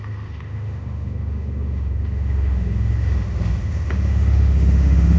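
A small motorcycle engine running as the bike rides up, its sound getting steadily louder as it approaches, with a slight rise in revs near the end.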